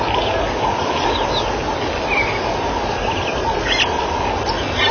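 A steady, loud rumbling outdoor background noise, with a few short, high chirps and calls over it at intervals.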